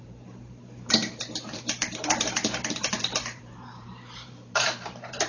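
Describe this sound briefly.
Plastic play-kitchen dishes and utensils clattering in several short bursts of rapid clicking, with quiet gaps between.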